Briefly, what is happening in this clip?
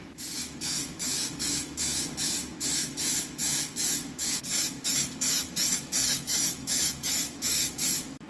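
Rapid back-and-forth abrasive hand strokes rubbing on metal, as when scrubbing rust off the meat grinder's parts.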